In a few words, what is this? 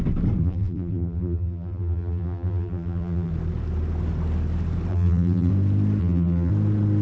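jet ski engine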